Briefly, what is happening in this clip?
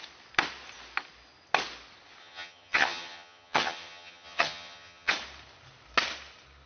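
Axe chopping into a yellow bamboo culm.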